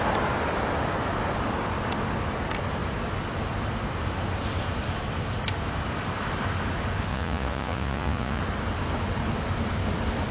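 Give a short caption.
Steady road traffic noise.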